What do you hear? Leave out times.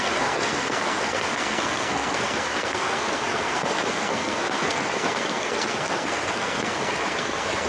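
Steady rain falling on a tarp shelter overhead, an even hiss with scattered sharper drop ticks.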